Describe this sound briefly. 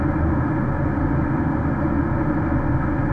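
Steady road and engine noise inside the cabin of a Porsche Cayenne S cruising on a snow-covered highway: a constant low rumble of tyres and engine with no changes.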